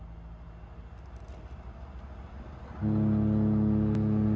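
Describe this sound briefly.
A low rumble.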